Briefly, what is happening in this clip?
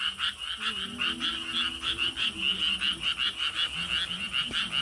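A dense chorus of frogs croaking.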